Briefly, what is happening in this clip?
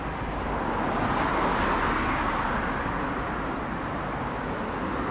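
Road traffic: a steady rush of cars with several passing one after another, each swelling and fading away.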